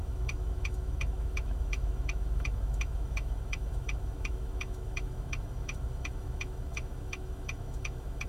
Sound effects > Vehicles
Driving down the road and needing to switch lanes.